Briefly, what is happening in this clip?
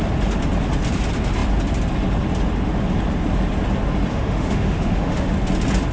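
Steady drone of a semi truck's engine and road noise heard inside the cab while cruising on the highway.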